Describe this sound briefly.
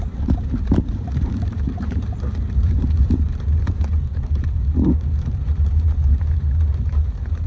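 A car driving on wet streets in the rain: a steady low road-and-engine rumble with scattered taps of rain.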